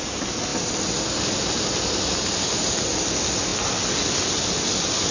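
Steady, even sizzling hiss from a chicken breast grilling over the charcoal in an open Big Green Egg ceramic grill.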